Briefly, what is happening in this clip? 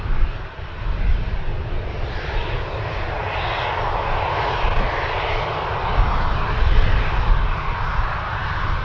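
Boeing 737-800's CFM56 turbofan engines running at low taxi thrust as the airliner turns on the runway: a continuous jet rush and whine that swells and eases as the aircraft swings round.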